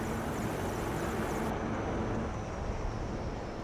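Steady drone of aircraft in flight, a constant engine-and-rotor noise with a faint low hum. The thin high hiss drops out a little under two seconds in.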